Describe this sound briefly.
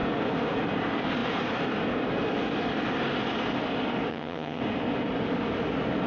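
F-35B in a STOVL hover with its lift fan engaged: the F135 jet engine and shaft-driven lift fan give a loud, steady roar with a constant whine running through it.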